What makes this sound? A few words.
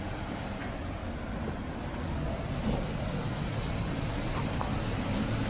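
waterfall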